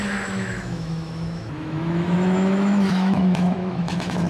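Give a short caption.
Car engine revving.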